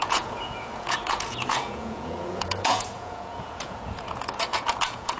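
Spring-cocked airsoft pistol being handled and worked: an irregular string of sharp plastic clicks as its slide is cocked, the loudest single snap about two and a half seconds in, and a quick run of clicks near the end.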